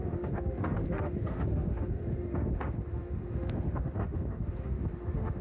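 A large bronze bell rung by light strikes of a wooden mallet on its rim, its hum held steadily throughout, under heavy wind buffeting the microphone.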